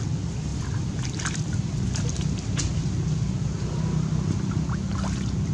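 Small splashes and sloshing of water as a macaque swims and ducks under, several short splashes scattered through, over a steady low rumble.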